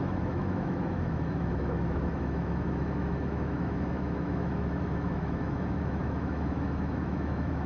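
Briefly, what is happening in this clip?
Inside a city bus: the engine idles at a stop.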